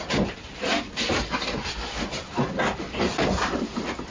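Cardboard box being opened by hand: the plastic wrap rustling and the top flaps scraping and folding back, in a series of irregular rustles and light knocks.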